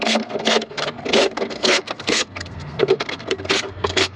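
Cordless impact driver backing out oil pan bolts on a small-block Ford, with a quick, irregular run of sharp metallic clicks and clinks as the bolts come loose and are handled.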